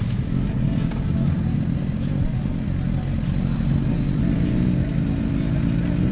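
Suzuki GSX-R1000 and Suzuki Hayabusa sport bikes running their inline-four engines at low revs with small rises in pitch as they roll slowly up to the drag strip start line.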